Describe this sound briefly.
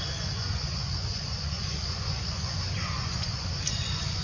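Steady outdoor background noise: a low rumble underneath a constant high-pitched drone.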